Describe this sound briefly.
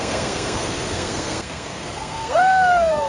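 Waterfall plunging into a pool, a steady loud rush of falling water.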